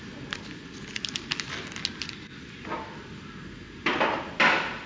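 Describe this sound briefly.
Plastic film being peeled off a plastic ready-meal tray, crinkling and crackling in short bursts.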